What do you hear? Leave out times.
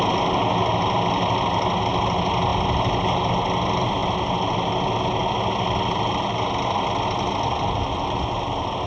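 Heavy lorry's diesel engine idling steadily.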